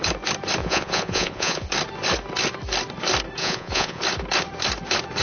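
Socket ratchet wrench clicking rapidly, about five clicks a second, as it spins an engine-mounting bolt on a lawn-mower deck; the clicking stops at the end.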